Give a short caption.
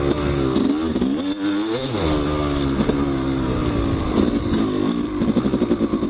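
Yamaha YZ250 two-stroke dirt bike engine under way.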